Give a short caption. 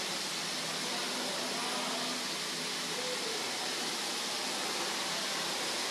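Handheld gas torch burning with a steady hiss as its blue flame is swept over car paint, laying down a thin silica coating.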